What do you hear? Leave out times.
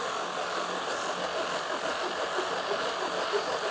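Cordless Hackzall reciprocating saw with a curved pruning blade running steadily while it cuts through a 4-inch tree limb, with a faint high motor whine over the rasp of the blade.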